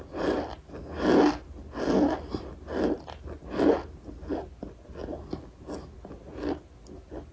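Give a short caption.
A mouthful of raw cornstarch being chewed close to the microphone.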